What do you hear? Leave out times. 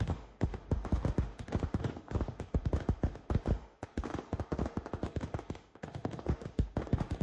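A 250-shot skyshot firework battery firing.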